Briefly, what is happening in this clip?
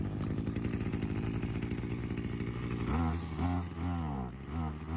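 Husqvarna 132 brush cutter's 32cc two-stroke engine starting.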